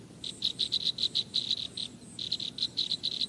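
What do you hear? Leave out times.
Insects chirping.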